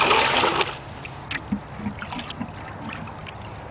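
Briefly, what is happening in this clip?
Black plastic bucket being dipped into a shallow stream to scoop water.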